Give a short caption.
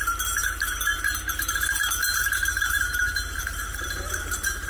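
Bells on hunting dogs' collars ringing steadily as the dogs move about, with a few sharp knocks and rustles.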